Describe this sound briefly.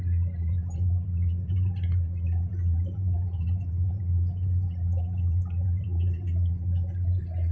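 Riverboat engine running steadily: a loud, low, evenly pulsing drone.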